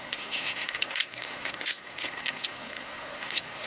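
Plastic parts of a Generations Megatron Transformers figure clicking and snapping as it is transformed by hand, with two loud sharp clicks a little after one second and just before two seconds in, and lighter handling rustle and ticks between.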